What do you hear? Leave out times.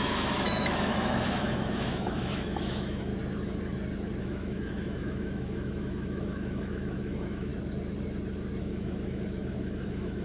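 2003 Hyundai Accent's 1.6-litre four-cylinder engine idling steadily at about 800 rpm, heard from inside the cabin as a low, even hum.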